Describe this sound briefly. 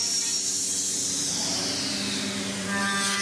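Bacci Master CNC machining centre's router spindle cutting wood, a loud high whine with the hiss of the cut.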